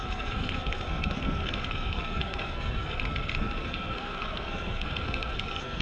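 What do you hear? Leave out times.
Wind buffeting a helmet or handlebar camera microphone over the rumble of bicycle tyres on a paved path, with a steady faint whine underneath.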